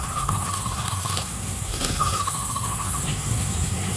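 An animal's rapid pulsed trill, given twice, each about a second long and about two seconds apart, over a steady high-pitched insect hiss and a low outdoor rumble.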